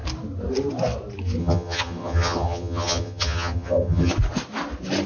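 Paper banknotes rustling and crinkling as they are handled and counted, a run of short dry crackles with one sharper crackle about three seconds in.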